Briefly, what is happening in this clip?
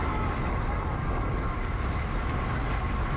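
Wind rushing over the camera microphone and tyre noise from a road bike ridden at about 24 mph, a steady low rumble.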